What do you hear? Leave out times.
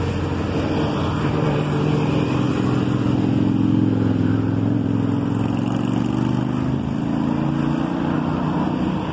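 Freight train cars rolling past, a steady rumble and clatter of wheels on rail.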